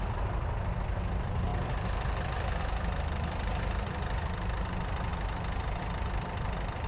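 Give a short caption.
New Holland T7.225's 6.7-litre six-cylinder diesel engine idling steadily.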